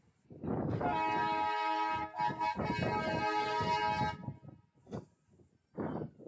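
A vehicle horn sounding: a loud chord of steady tones held for nearly four seconds, broken twice briefly in the middle.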